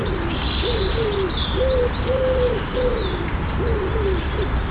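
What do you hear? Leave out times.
Small birds chirping with short high calls, scattered throughout.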